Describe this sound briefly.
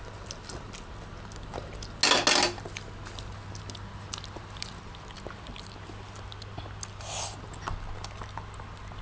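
Close-up eating sounds: crispy breaded fried chicken being bitten and chewed, with many small crunches and clicks over a steady low hum.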